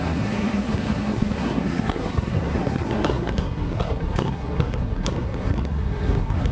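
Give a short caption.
A high-rise building implosion: demolition charges crackle and the collapsing structure makes a long, loud, continuous rumble.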